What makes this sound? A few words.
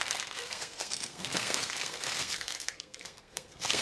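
plastic bag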